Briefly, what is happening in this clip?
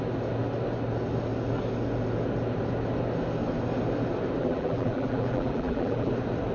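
Steady road and engine noise heard inside a car cruising on a freeway: a constant low hum with tyre rumble.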